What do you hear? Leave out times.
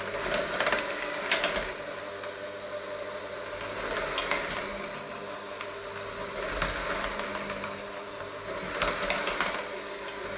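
Handheld electric mixer running steadily in a thick mixture in a stainless steel bowl.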